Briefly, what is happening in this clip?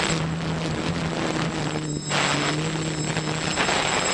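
Quadcopter's electric motors and propellers heard through its onboard camera: a steady rush of propeller and wind noise with a buzzing motor hum that shifts in pitch as the motors change speed.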